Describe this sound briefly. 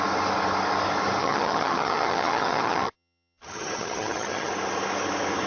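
Long-tail boat's engine running steadily at cruising speed, mixed with the rush of water from the wake.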